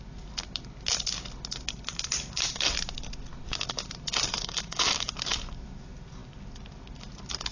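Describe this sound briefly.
Thin plastic wrapper of a Kabayaki San Taro snack packet being torn open and crinkled by hand, in three spells of tearing and rustling with quiet gaps between.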